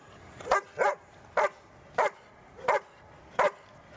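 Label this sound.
dog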